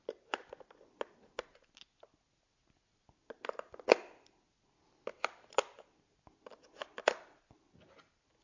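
AA batteries being pressed into the plastic battery compartment of a radio-control transmitter: a series of sharp plastic clicks and rattles, the loudest about four seconds in.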